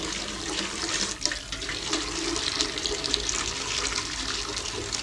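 Water running and gurgling steadily in a kitchen sink as its blocked waste pipe is cleared.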